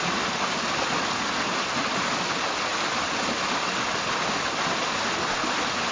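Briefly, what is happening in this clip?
A small waterfall, about 10 m high, splashing steadily into a rock pool, as an unbroken even rush of water.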